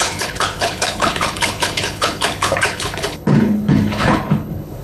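Eggs being beaten in a plastic Tupperware dish: quick, even clicking strokes, about six a second, then a few heavier knocks against the dish about three and a half seconds in.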